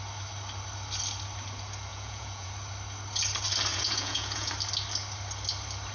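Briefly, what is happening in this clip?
Cassava chips dropped into hot oil, sizzling and crackling as they go in.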